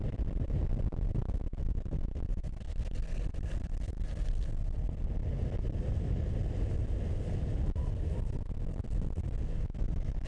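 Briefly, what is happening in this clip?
Loud, steady wind rumble buffeting the microphone at downhill skateboarding speed, mixed with the roar of wheels rolling on asphalt.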